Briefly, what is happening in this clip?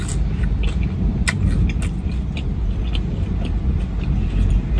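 Close-up biting and chewing of a crispy fried chicken wing, with many short crackles of the fried skin, over a steady low rumble inside a car.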